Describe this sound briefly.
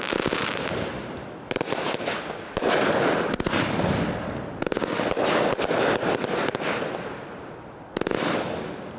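Consumer firework cakes, a 41-shot Blue Brocade Barrage repeater and a Let Freedom Rings repeater, firing together.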